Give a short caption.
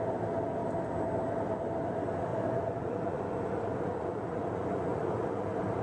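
Single Pratt & Whitney PT6A turboprop engine and propeller of a Pilatus PC-12 droning steadily, heard inside the cockpit on final approach.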